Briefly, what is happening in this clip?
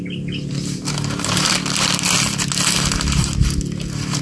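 Paper food wrapper being crumpled up in the hands.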